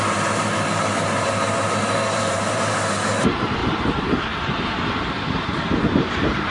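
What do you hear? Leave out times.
Farm machinery running in three short clips: a compact loader's engine and rotary soil attachment with a steady low hum.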